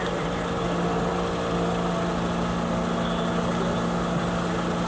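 Fire engines' diesel engines running steadily, a constant droning hum that holds one pitch throughout.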